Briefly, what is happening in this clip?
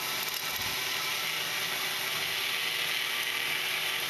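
Marvel-Spartan PA10 automatic horizontal bandsaw running, its blade cutting through metal stock with a steady hiss over a constant hum.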